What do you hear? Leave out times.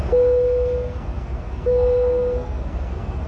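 Steady low rumble and hiss of airliner cabin noise.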